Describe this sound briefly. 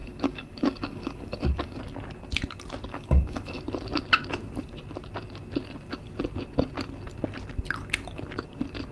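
Close-miked eating: chewing and crunching of steamed vegetables and sticky rice with a spicy dipping sauce. It comes as a steady run of crisp bites and wet mouth clicks, with a few sharper crunches standing out.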